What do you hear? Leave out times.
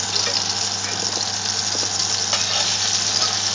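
Lamb-mince shami kebab patties sizzling steadily as they shallow-fry in a little vegetable oil in a frying pan, over a constant low hum.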